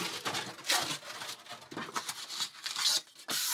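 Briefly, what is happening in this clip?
Protective packaging being torn and pulled off a boxed fridge: irregular bursts of tearing and rustling.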